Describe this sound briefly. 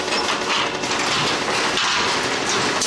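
Automatic thermocouple paper tube assembling machine running: a loud, steady mechanical din full of rapid, irregular knocks and clatter over a steady hum.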